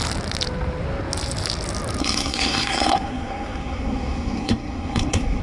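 Liquid poured from a drink can splashing onto sandy ground in an uneven, hissing stream that ends with a sharp knock about two and a half seconds in. A few sharp clicks follow near the end.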